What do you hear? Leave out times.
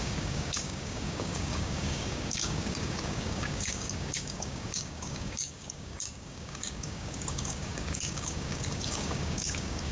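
Close-miked chewing of soft, sticky glutinous-rice kuih, with wet mouth clicks and lip smacks scattered irregularly throughout.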